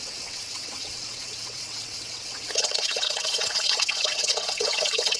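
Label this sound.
trickling water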